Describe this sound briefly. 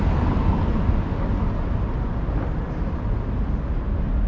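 City street traffic noise.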